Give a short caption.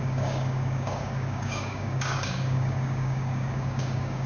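Steady low hum of a kitchen range hood fan running over the stove. Irregular clinks and knocks of metal cookware and utensils are handled over it, a few ringing briefly.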